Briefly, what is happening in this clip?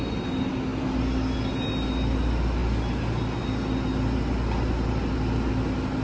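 An EMU3000 electric express train standing at the platform with a steady equipment hum.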